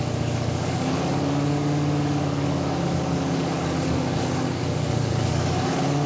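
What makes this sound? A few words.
car engine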